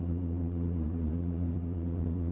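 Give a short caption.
Steady cabin noise of an Airbus A319 in flight: a continuous low engine drone under a rushing hiss of airflow.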